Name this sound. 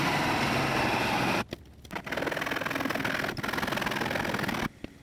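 jigsaw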